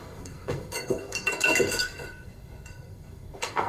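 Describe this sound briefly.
A metal spoon stirring a whiskey cocktail in a glass, clinking against the glass several times with a short glassy ring.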